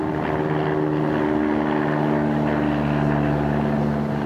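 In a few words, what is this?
engine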